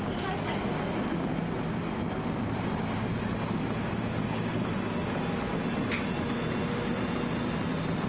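E127-series electric multiple unit running, heard from the cab. A steady wheel-and-rail rumble runs under a thin high whine that climbs slowly in pitch as the train picks up speed. A few sharp clicks come near the start and about six seconds in.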